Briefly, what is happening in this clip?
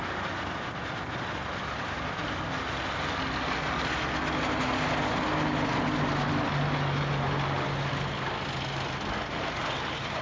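A motor vehicle drives past on a street.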